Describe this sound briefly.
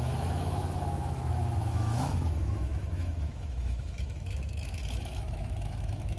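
Performance car V8 engines idling and revving.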